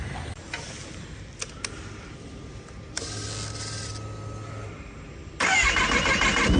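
Kawasaki ZX-10R inline-four cold start: a few faint clicks and a short steady hum, then the starter cranks for about a second and the engine catches near the end, running loudly.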